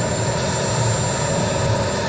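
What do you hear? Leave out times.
Gas turbine (turboshaft) engine running steadily with a high whine over a rush of air.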